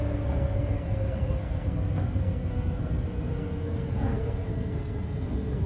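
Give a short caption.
Senboku 7000 series electric train heard from inside the passenger car, slowing: the Hitachi IGBT three-level VVVF inverter and traction motors whine in a few tones that fall slowly in pitch as speed drops, over a steady rumble of wheels on rail.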